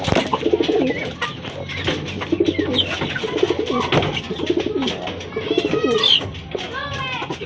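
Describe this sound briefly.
Domestic racing pigeons cooing over and over, with sharp taps scattered through.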